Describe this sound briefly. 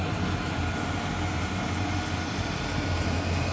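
Eberspächer BA6 gasoline heater from a VW Bus running on a bench, giving a steady whirring hum with a deep low drone.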